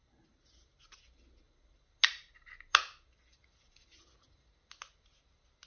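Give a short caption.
ROSSGUN 130,000 RPM handheld electric jet turbo fan blowing air in a loud, even rush.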